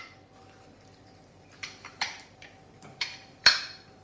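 A handful of light clicks and knocks from bar tools and a hand lime squeezer being handled on a bar counter, the loudest near the end.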